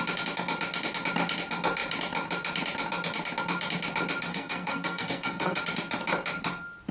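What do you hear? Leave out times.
Victor Victrola VV-50 gramophone being wound by its hand crank: the spring motor's ratchet clicks rapidly and evenly as the crank turns.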